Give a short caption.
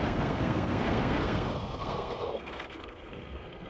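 Traxxas RC truck accelerating, heard from a camera mounted on the truck.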